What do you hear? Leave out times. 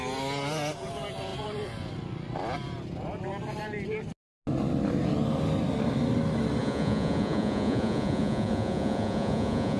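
Motocross dirt bike engines.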